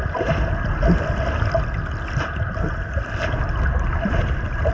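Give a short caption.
Water moving and gurgling around a camera held underwater.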